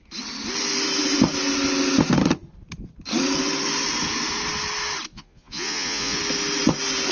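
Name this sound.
power driver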